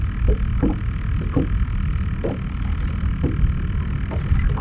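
Small-boat hull with water lapping and slapping against it, short irregular plops every half-second to second, over a steady low rumble of wind on the microphone.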